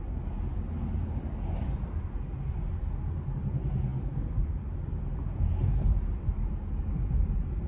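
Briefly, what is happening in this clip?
Steady low road and engine noise of a moving car, heard from inside the cabin.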